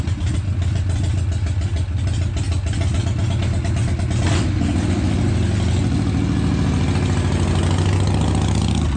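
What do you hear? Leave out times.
1978 Harley-Davidson Shovelhead V-twin running on its rebuilt S&S Super E carburettor, loud and steady.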